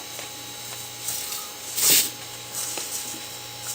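Granulated sugar poured from a plastic cup into a plastic blender jar: one short hissing pour about two seconds in, with a few faint clicks of handling over a low steady hum.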